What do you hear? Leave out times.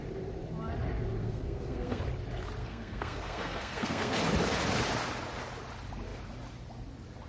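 Swimming-pool water churning and lapping around swimmers over a steady low hum.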